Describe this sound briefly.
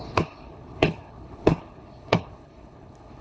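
A wooden stake being driven into the ground by repeated wood-on-wood blows.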